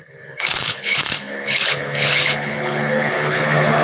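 Cordless impact wrench with a 14 mm socket working the magneto flywheel bolt loose on a Honda GL Pro Neo Tech engine. It hammers in two short bursts, then runs on with a steady whir that grows louder toward the end as the bolt spins free.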